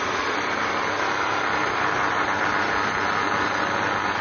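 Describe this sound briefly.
Electric abrasive chop saw cutting through a steel bar: the motor starts at once and the disc grinds steadily through the metal.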